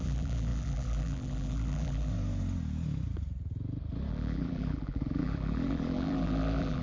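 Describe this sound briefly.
Honda CRF450X's single-cylinder four-stroke engine working in low gear, its pitch rising and falling with short, repeated blips of throttle as the dirt bike picks its way over loose rocks.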